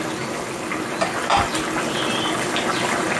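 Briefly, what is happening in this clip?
Green curry simmering in an aluminium pot, bubbling with a steady crackle of small pops.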